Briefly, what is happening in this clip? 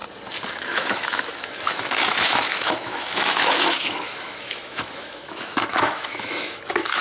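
A sealed hockey card box being opened by hand and its foil card packs handled: irregular crinkling and crackling of plastic wrap and foil wrappers.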